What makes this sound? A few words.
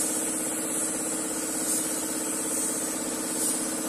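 spray gun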